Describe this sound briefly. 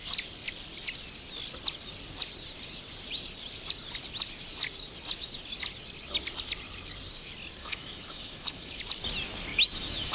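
Long-legged buzzard chicks calling at the nest: thin, high cheeps.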